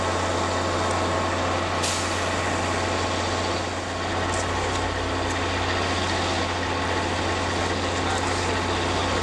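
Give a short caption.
Diesel switching locomotive running with a steady low drone.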